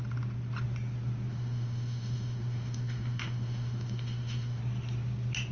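Small pink plastic toy box being handled and opened in the hands, giving a few light plastic clicks and snaps, the sharpest near the end. A steady low hum runs underneath.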